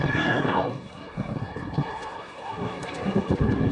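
Spectators shouting and cheering at a track race. One loud, high-pitched yell falls in pitch and breaks off about half a second in, over a jumble of crowd voices.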